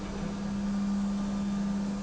Poznan, Krolowej Jadwigi street, Maraton building - entrance loby of Maraton Office building
floor cleaning machine operating in the loby of Maraton Office building. conversations of office workers going in and out on a patio for a smoke. (roland r-07)
województwo wielkopolskie, Polska, November 2019